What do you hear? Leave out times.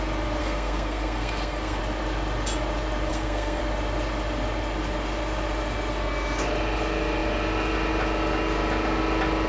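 Hydraulic press pump motor running with a steady hum as the ram squeezes a red-hot padlock flat.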